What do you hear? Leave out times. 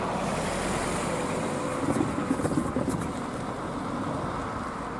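A car drives over the level crossing and away.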